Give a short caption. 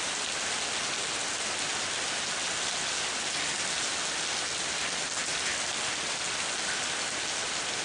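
Heavy rain pouring steadily onto the street and pavement, with sharp close drops spattering.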